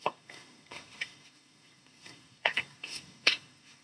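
A deck of tarot cards being shuffled in the hands: about eight quiet, short slaps and flicks of the cards at uneven intervals.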